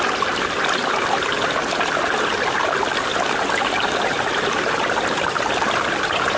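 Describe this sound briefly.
Small mountain stream trickling and splashing over a low cascade between rocks, a steady, even flow of water.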